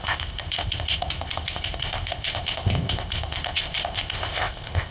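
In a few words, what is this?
game controller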